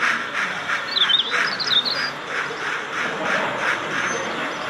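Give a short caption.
Birds chirping and calling.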